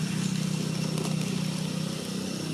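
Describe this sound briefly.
A steady low hum like a running engine, unchanging throughout, with faint thin high tones held steady above it.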